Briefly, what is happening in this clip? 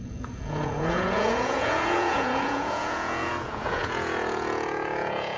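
A supercar engine accelerating hard: the revs climb steeply with short dips between gears.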